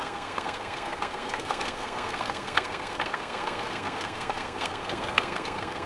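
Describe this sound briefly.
Storm noise of heavy rain and strong wind, a steady rushing hiss.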